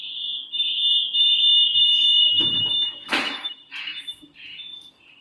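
Audio feedback howl on an online call: a loud, high-pitched whistle of two close tones that holds for about four seconds, with a short clatter about three seconds in, then breaks up and dies away.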